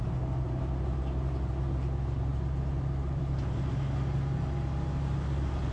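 Glass-bottom boat's engine running at a steady low drone, heard from on deck.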